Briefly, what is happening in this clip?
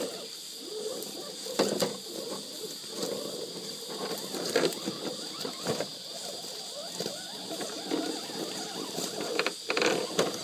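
Small electric RC rock crawlers creeping over rocks: motor and gears whirring unevenly, with tyres scrabbling and many sharp clicks and knocks of rock and chassis. A steady high-pitched tone runs under it all.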